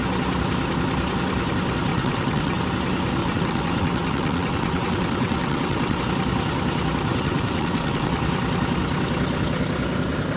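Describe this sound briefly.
Rear-mounted diesel engine of an intercity coach idling steadily, with its engine hatch open.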